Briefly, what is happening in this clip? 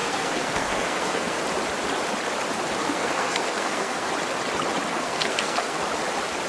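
Steady running stream water.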